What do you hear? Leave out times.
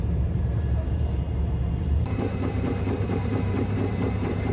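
Self-serve café coffee machine making an iced café latte: a steady low hum.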